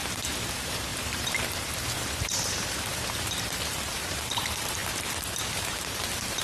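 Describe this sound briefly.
Steady light rain with scattered separate drops striking, some landing in water with a short pitched plink.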